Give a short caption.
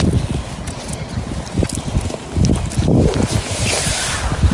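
Border collie puppies scuffling on grass and mouthing a person's hand, heard as irregular soft thumps and scuffs with a brief rustle of fabric.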